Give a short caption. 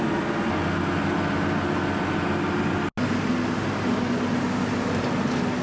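Case IH Quad Trac 620 tractor engine running steadily under heavy load while pulling a tile plow through wet ground.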